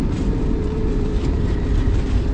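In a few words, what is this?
airliner cabin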